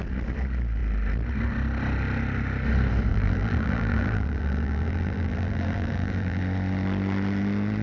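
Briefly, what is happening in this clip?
Racing go-kart's single-cylinder Briggs & Stratton flathead four-stroke engine heard from onboard, running at high revs. Its pitch drops off as it slows for corners and climbs back on the straights.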